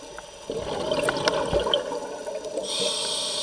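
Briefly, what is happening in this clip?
Scuba diver breathing through a regulator underwater.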